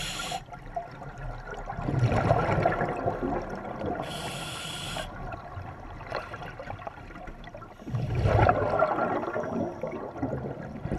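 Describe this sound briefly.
Scuba diver breathing underwater through an open-circuit regulator.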